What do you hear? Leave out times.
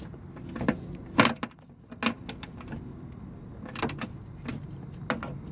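Scattered, irregular metallic clicks and knocks of a socket wrench and bolts being worked on a truck's wiper motor mounting bracket, over a steady low hum.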